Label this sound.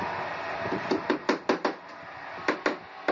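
hammer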